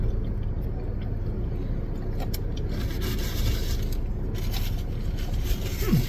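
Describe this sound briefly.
Steady low hum inside a parked car's cabin while two people eat sandwiches.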